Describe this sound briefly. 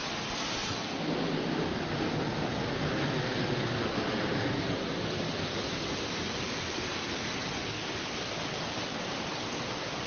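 Small waterfall spilling off a rock overhang and splashing into a shallow pool.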